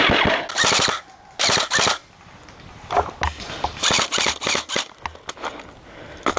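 Airsoft rifles firing short full-auto bursts of rapid clicking shots, each about half a second long, then scattered single shots and quieter bursts.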